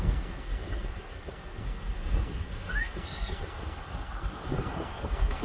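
Wind blowing across the microphone, a steady rush strongest in the low end. About two and a half seconds in there is one short, high rising-and-falling chirp.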